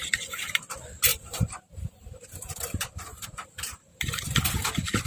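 Metal spoon stirring and scraping a wet mash of soaked bird-feed pellets in a small plastic cup: irregular light scrapes and clicks, quieter through the middle and louder over the last couple of seconds.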